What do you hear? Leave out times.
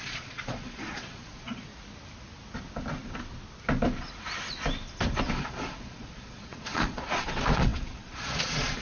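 Wooden window frame being fitted into a timber wall opening: several sharp wood-on-wood knocks.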